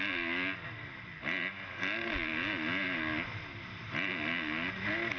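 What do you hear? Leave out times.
Motocross bike engine revving hard on a dirt track. The pitch climbs and falls again and again as the rider accelerates, shifts and backs off for corners.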